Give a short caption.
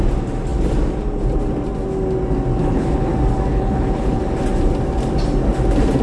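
Cabin noise on the upper deck of a new MCV-bodied Volvo BZL battery-electric double-decker bus on the move: a steady low road rumble with frequent knocks and rattles, and a steady high hum. In the latter part a motor whine glides up and down in pitch.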